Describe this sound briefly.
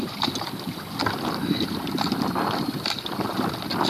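Shallow water sloshing and splashing around a kayak, with wind buffeting the microphone. Short sharp knocks and splashes come through it every so often.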